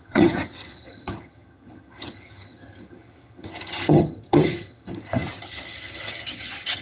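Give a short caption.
Unboxing handling sounds: scattered rustling and tearing of paper and plastic packaging, with small clicks and knocks of the plastic power adapter and cable against the cardboard box tray.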